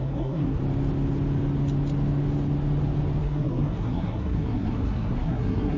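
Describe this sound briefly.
Car engine running with a steady drone.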